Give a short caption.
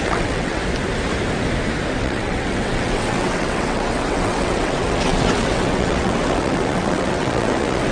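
Sea waves breaking against a rocky shore.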